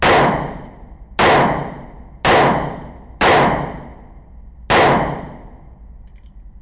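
.22 revolver fired five times, about a second apart with a longer pause before the last shot, each shot echoing off the indoor range's concrete.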